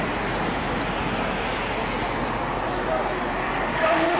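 Car and highway traffic noise, a steady rushing sound, with voices calling out near the end.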